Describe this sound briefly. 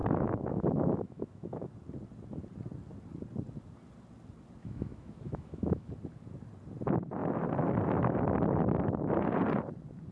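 Wind buffeting the microphone in irregular gusts, with a few short knocks.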